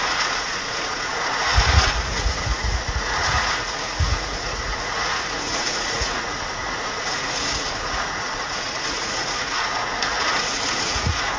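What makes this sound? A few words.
blow torch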